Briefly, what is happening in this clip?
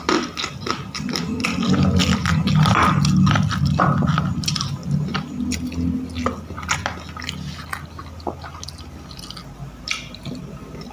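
Close-miked chewing and wet mouth smacking of someone eating rice and grilled chicken by hand.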